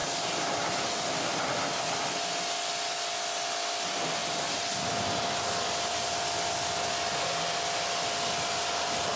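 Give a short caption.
Pressure washer spraying water onto a car's bodywork: a loud steady hiss of spray with a steady whine from the machine. It breaks briefly.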